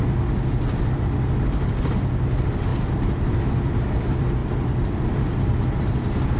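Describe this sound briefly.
Steady drone inside a semi truck's cab cruising at highway speed: diesel engine and road noise.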